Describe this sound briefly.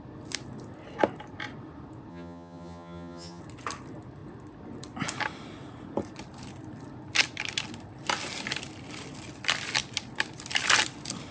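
Plastic sheeting and paper under a polymer clay slab crinkling and rustling as hands handle them. Small clicks and taps are scattered throughout.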